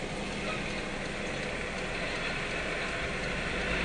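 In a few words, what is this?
truck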